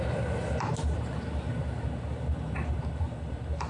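A few separate, sharp clicks from a laptop being worked during live coding, over a low steady room hum.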